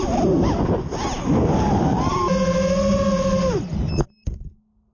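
Racing quadcopter's brushless motors and propellers whining (T-Motor F40 III, 2600 Kv), the pitch swooping up and down with the throttle, held high for about a second, then falling away. The sound cuts off sharply about four seconds in, followed by a couple of faint clicks.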